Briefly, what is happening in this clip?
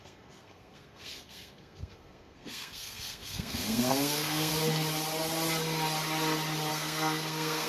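Electric hand sander running against a wooden speaker cabinet, smoothing down patches of filler.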